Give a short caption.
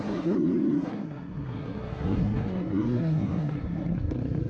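Motocross bike's four-stroke engine revving hard and falling again over and over as the rider works the throttle and shifts around the track, with short dips where the throttle is chopped, heard from the onboard camera with wind and dirt noise.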